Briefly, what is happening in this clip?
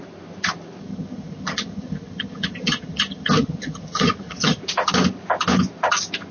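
Clicks, knocks and clatter of a screwdriver and the plastic housing and parts of an opened BenQ MP515 projector being worked on by hand.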